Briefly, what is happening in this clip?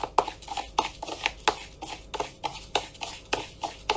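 A metal spoon stirring a dry mix of salt, sugar and ground spices in a plastic bowl.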